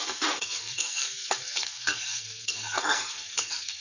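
Chopped onions and dried curry leaves sizzling in hot mustard oil in a metal kadai. A metal spatula stirs them, scraping against the pan about every half second.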